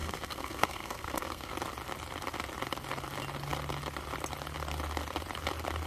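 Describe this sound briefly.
Steady rain pattering on rose leaves: a continuous hiss of many small drop hits, with an occasional sharper single drop.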